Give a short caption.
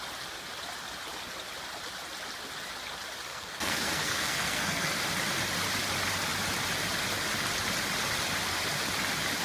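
Small rocky brook rushing and splashing over a little cascade.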